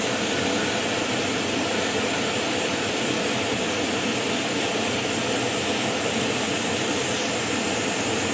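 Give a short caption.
Spray booth extractor fan running steadily.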